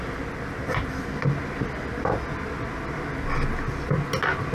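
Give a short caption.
Kitchen knife cutting through a carrot on a wooden cutting board: about six sharp, irregular knocks as the blade strikes the board, over a low steady hiss.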